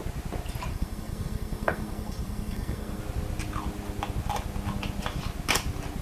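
Scattered faint clicks and taps of plastic water bottles and a bottle cap being handled, the sharpest click near the end, over a low steady hum.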